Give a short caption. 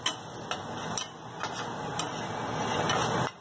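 A spatula stirring chopped onions in a frying pan, scraping and knocking against the pan in irregular clicks over the sizzle of the frying onions.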